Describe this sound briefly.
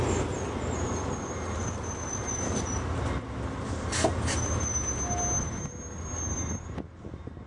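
Amtrak California bilevel passenger cars rolling past on the track, their wheels and trucks making a steady heavy rumble.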